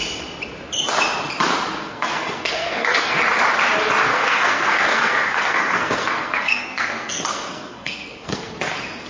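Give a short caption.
Badminton singles rally in a large sports hall: sharp racket strikes on the shuttlecock and the players' shoes thudding and squeaking on the court floor.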